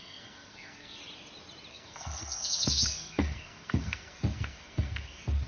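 Footsteps at a walking pace on a trail, starting about one and a half seconds in at roughly two steps a second, with birds chirping.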